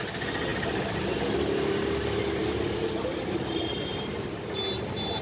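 Street traffic noise: a steady hum of vehicle engines, with a few short high-pitched tones near the end.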